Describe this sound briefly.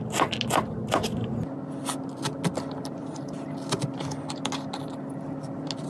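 Chef's knife chopping onion on a cutting board.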